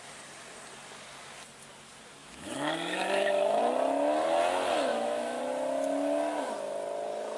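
A sports car's engine revving hard as it pulls away, the note climbing and dropping back twice at gear changes, then holding steady before it fades quickly near the end.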